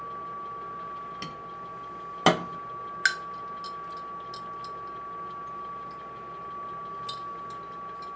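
A spoon or other utensil clinking against a plate or bowl while food is served: a light tap, then two sharp knocks about two and three seconds in, and a few faint ticks after. A steady high-pitched hum runs underneath.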